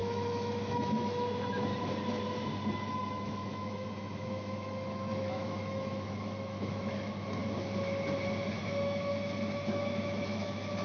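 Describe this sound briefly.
Electric multiple-unit suburban train accelerating hard, heard from aboard. Its traction motors whine in a tone that climbs steadily in pitch as speed builds, over a constant rumble of wheels on rail, with a few light clicks from the track.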